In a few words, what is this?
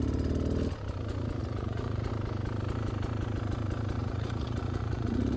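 dirt bike engine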